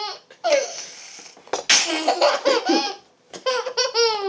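A toddler laughing hysterically in several bouts: breathy gasping bursts and high-pitched laughs, ending in a long laugh that falls in pitch near the end.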